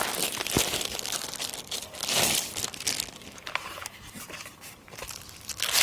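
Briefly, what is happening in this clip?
Plastic wrapping on a block of ballistic gel crinkling as the block is handled and turned over. There are about four louder rustling bursts, with quieter rustle between them.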